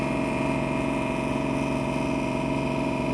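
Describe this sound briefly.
Boat engine running at a steady speed, a constant drone with several held tones and no change in pace.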